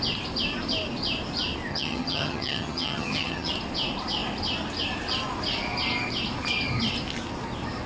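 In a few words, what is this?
chirping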